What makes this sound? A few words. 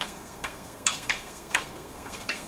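clicks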